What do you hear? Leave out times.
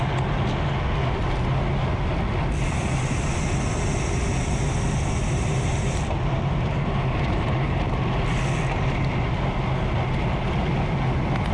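Wind rushing over the microphone of a road bicycle descending at speed, a loud, steady rush, with a higher hiss that cuts in and out several times.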